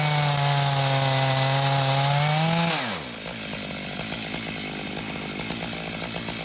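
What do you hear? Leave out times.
Chainsaw mill's two-stroke chainsaw at full throttle, ripping lengthwise through a large cedar log.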